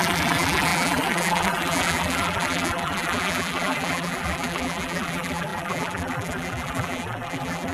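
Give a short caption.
Diesel engine of a Pierce Velocity fire engine running under load as the heavy truck drives past and pulls away, its low engine note shifting up and down, with road and traffic noise.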